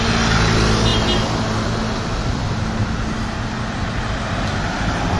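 Road traffic on a city street: cars and motorbikes driving past close by, one vehicle's engine hum loudest about half a second in and fading over the next couple of seconds.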